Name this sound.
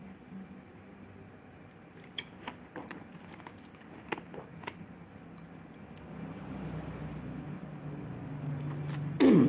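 throat clearing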